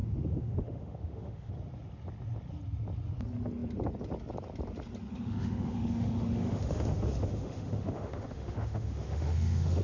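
Off-road sand car engines running and driving past on the dunes, the drone rising and falling in pitch, with wind buffeting the microphone.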